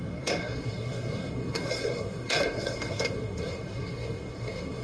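A metal spoon stirring sugar in a hot frying pan as the sugar melts for caramel. It clinks and scrapes against the pan, with a sharper clink about half a second in and a louder one about two and a half seconds in, each ringing briefly.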